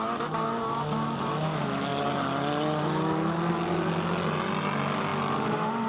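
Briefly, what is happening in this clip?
Several wreck-race cars' engines running hard around a dirt track, their pitches rising and falling and overlapping as the drivers rev, lift and accelerate.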